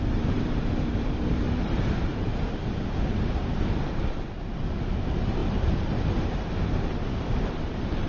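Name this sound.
motorcycle wind noise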